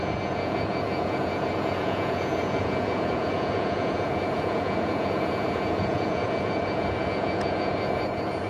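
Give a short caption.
A Class 321 electric multiple unit running into the station and slowing along the platform. Its wheels make a steady rumble on the rails under a steady high whine.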